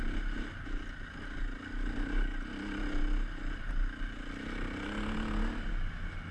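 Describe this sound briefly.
2006 Beta RR450 four-stroke single-cylinder dirt bike engine heard on board, revving up and down again and again as the throttle is opened and closed on the trail, over a heavy low rumble.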